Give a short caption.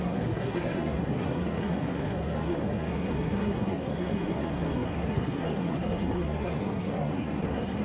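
Passenger coaches of the Ranggajati train rolling along the station platform with a steady low rumble.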